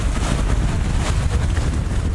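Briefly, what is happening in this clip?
Wind buffeting the microphone: a steady low rumble with rapid, gusty flutter.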